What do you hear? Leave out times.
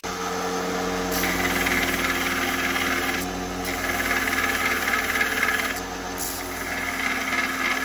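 Handheld rotary tool with a small sanding drum whining as it sands a brass piece, its pitch wavering as the pressure changes.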